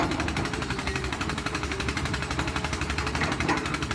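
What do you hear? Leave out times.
Caterpillar hydraulic excavator's diesel engine running under load while digging. Its pitch rises and falls as the hydraulics work the boom and bucket, with occasional sharp knocks.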